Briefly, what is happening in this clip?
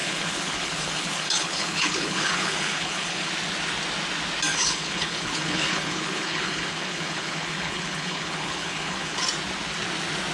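Green beans, carrots and meat sizzling in a frying pan while being stirred with a metal spatula: a steady frying hiss.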